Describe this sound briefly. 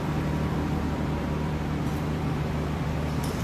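Sago-pearl processing machinery running: a steady low hum and drone, with occasional faint clicks and rattles.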